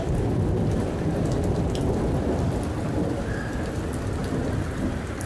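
Steady heavy rain falling on the street and cars, with a low rolling rumble of thunder that is loudest in the first couple of seconds and slowly dies away.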